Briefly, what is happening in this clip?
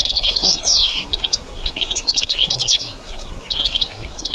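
Small songbirds chirping and twittering.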